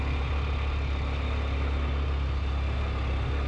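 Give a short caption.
Steady, loud rumble of a moving vehicle, engine and road noise heavy in the low end, heard from on board.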